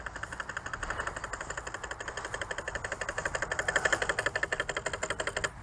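Pulse-proportional rudder actuator of a single-channel radio-control model plane clicking rapidly and evenly, the rudder wagging in step with the radio pulses. It cuts off abruptly about five and a half seconds in.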